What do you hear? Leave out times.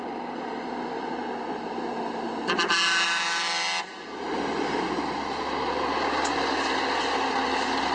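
Scania truck's diesel engine approaching and growing louder.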